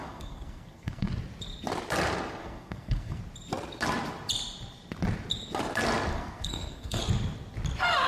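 Squash rally in a glass-walled court: the ball cracks off rackets and walls every second or so, each hit echoing in the hall, with short high squeaks of shoes on the court floor. The rally ends and the crowd applauds from about eight seconds in.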